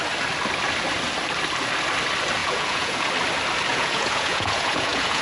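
Spring water flowing steadily through a stony pool and trickling over rocks, an even rush with no breaks.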